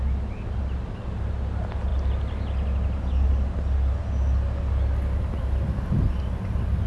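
2M62 twin-section diesel locomotive's two-stroke 14D40 diesel engines working hard, smoking at the exhaust, as it hauls a train of tank cars: a deep, continuous rumble that swells and eases slightly.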